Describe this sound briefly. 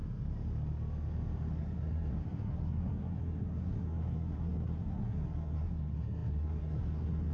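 Side-by-side UTV engine running steadily under way, its pitch drifting up and down a little with the throttle.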